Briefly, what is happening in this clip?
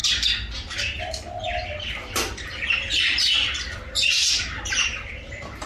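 A flock of budgerigars chattering and chirping in quick, overlapping warbles, with bursts of wing flapping as birds flutter about the cage.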